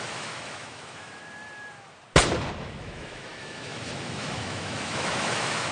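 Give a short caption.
Ocean waves surging and washing in, swelling and ebbing.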